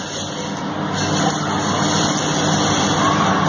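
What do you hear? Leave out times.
Pouring from a steel tumbler into a steel bowl of rice.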